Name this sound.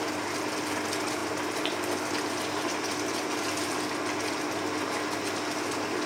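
simmering gravy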